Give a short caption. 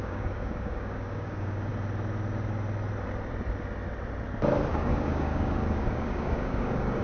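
Motorcycle engine running at road speed with wind and road noise.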